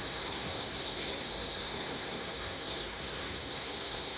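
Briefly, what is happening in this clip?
Cable extrusion production line machinery running, giving a steady high-pitched whine over an even hiss.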